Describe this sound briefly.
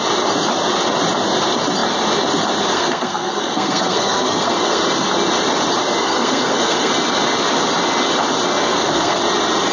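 A Roland 200 two-colour sheet-fed offset printing press running, a steady, dense mechanical clatter with fine rapid ticking.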